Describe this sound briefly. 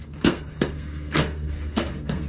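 Thin metal panels of a folding wood stove being dismantled and stacked by hand: irregular clinks, taps and clacks as the plates knock against each other and are set down.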